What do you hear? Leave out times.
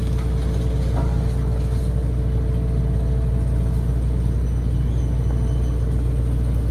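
Combine harvester's diesel engine running with a steady low drone as the machine creeps along a narrow track. Four brief rising-and-falling whines sound over it.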